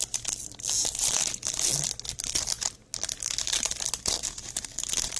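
Trading card pack wrapper crinkling and tearing as it is opened by hand. The crinkling comes in two long spells with a short lull about two and a half seconds in.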